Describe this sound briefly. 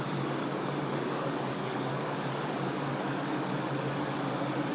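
Paint spray booth's ventilation fans running: a steady rushing of air with a low hum underneath.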